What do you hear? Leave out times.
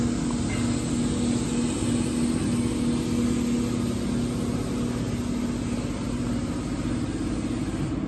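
Steady hum and hiss of a laser cutting machine running.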